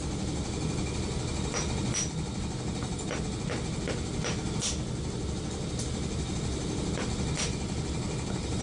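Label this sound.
flintknapping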